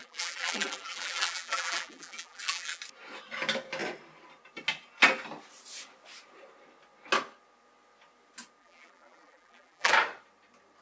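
Parchment paper crackling as a sheet of scone dough is laid on an oven tray. Clinks and knocks follow as the tray is slid into the oven, then a heavy thud as the oven door shuts about ten seconds in, and a short beep from the control panel. A faint steady hum runs underneath.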